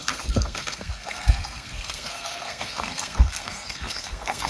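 A dog chewing its food and crunching chicken bones: faint scattered clicks with three slightly louder knocks.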